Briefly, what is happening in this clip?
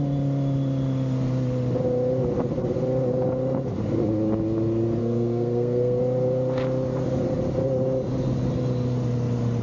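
Benelli 600i inline-four engine and exhaust running steadily at moderate revs, its pitch slowly rising and falling and dropping in steps several times. A few short sharp clicks stand out above it.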